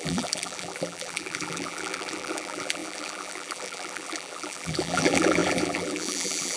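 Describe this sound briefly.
Scuba diver breathing underwater through a regulator, over a steady underwater wash.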